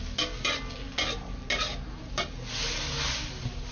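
Metal spatula scraping and clanking against an aluminium wok while stir-frying glass noodles and cabbage, about six sharp clanks in the first two and a half seconds. A hiss of sizzling food swells between the strokes near the three-second mark.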